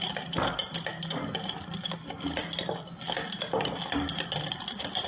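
A metal spoon stirring iced coffee in a tall glass, clinking rapidly and irregularly against the glass and the ice cubes.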